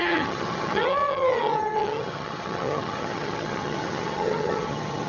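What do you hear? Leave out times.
Excited human voices making wordless exclamations.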